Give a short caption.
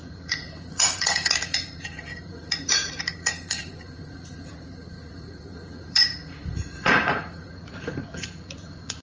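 Scattered clinks and knocks of kitchenware against a ceramic casserole dish, a few of them sharp.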